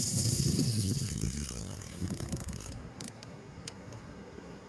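Fishing reel going off: its ratchet buzzes rapidly as a fish pulls line off, a catfish taking the bait. A low rumble runs underneath. The buzzing stops abruptly about three seconds in, leaving a few scattered clicks.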